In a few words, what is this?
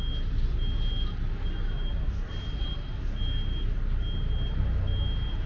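reversing alarm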